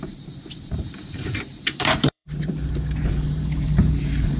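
Outboard motor running steadily at trolling speed, a low even hum with a steady tone. It comes in louder after a sudden cut about two and a half seconds in, just after a short sharp clatter.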